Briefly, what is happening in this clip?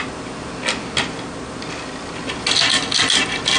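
Small metal hardware being handled: wing nuts, washers and 1/8 inch stainless steel rod elements clicking against each other and the plexiglass boom. A few scattered light clicks.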